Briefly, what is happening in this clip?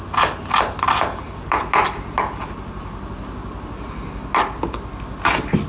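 Kitchen knife chopping onion on a wooden cutting board.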